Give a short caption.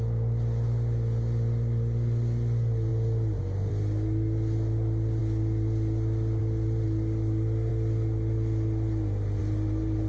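Jet ski engine running at a steady cruising speed over the rush of water and spray along the hull.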